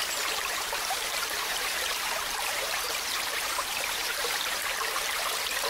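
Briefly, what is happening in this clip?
Calm river water flowing steadily, a continuous gentle rush dotted with many small quick splashes and trickles.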